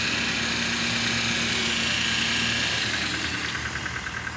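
Off-road 4x4 engine running as the vehicle drives across a muddy field, a steady hum that fades away about three seconds in.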